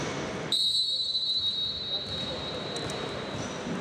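A long, loud, high whistle blast, one steady note starting a little under a second in and held for about three seconds, over the voices and noise of a sports hall.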